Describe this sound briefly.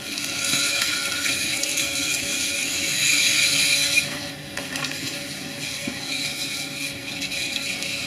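A few light knocks and thuds.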